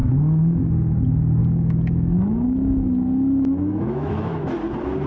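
Chevrolet Corvette C7's 6.2-litre V8 accelerating hard, heard from inside the cabin. The engine note holds, then climbs in steps to a higher pitch. A rushing hiss joins about four seconds in.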